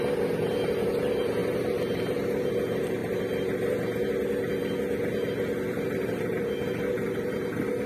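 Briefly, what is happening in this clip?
Fire truck engine running steadily, a continuous even hum, while a hose fed from the truck is in use.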